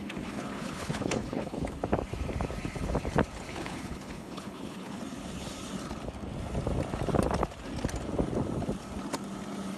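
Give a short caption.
Ninebot Go-kart Pro electric go-kart driving over pavement: its low motor hum comes and goes over the rolling noise of the wheels, with small knocks and rattles from bumps.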